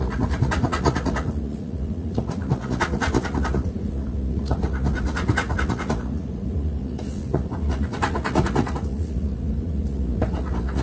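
A coin scratching the coating off a paper scratch-off lottery ticket in quick back-and-forth strokes, in about five short bouts with brief pauses between them.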